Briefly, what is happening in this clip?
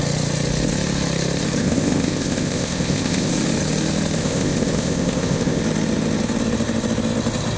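KTM 300 XC-W's two-stroke single-cylinder engine under way on a dirt trail.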